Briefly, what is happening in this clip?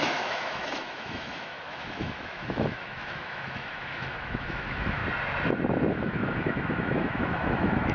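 Passenger train hauled by a ChS7 electric locomotive passing at speed: the coaches' wheels rattle over the rails in a dense, steady clickety-clack.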